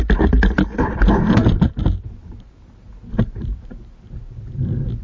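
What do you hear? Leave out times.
Water splashing and sloshing around a plastic sit-on-top kayak.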